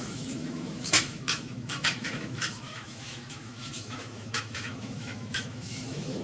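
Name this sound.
aluminium frame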